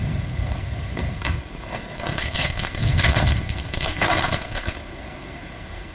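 Foil wrapper of a Bowman Chrome baseball card pack being torn open and crumpled: a crackling rustle from about one and a half seconds in until about four and a half seconds in, after a couple of soft clicks.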